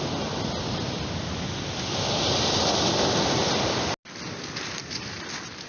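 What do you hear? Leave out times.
Sea waves breaking and surf washing up a sandy beach, swelling and ebbing in several long surges, with wind buffeting the microphone.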